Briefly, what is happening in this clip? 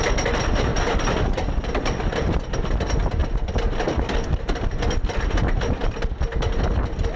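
Wooden roller coaster train (Knott's GhostRider) rumbling along its wooden track.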